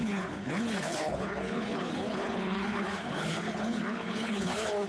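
Motocross dirt bike engines running and revving, the pitch rising and falling with the throttle.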